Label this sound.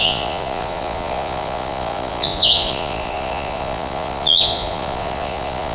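turkey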